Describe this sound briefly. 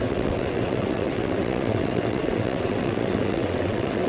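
Water of a small mountain stream rushing steadily.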